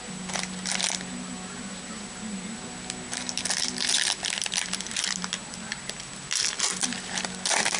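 Upper Deck football card pack wrapper being crinkled and torn open by hand: a few crackles about half a second in, a run of crinkling from about four seconds, and two louder rips near the end.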